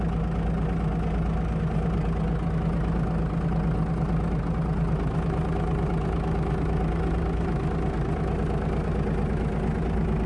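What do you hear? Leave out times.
Yamaha SX420KS four-cylinder inboard marine diesel idling steadily, heard close over the open engine hatch.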